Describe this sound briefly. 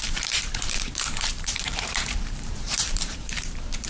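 Black magnetic slime being stretched and squeezed in the hands, giving irregular sharp clicks and pops from the air bubbles trapped in it.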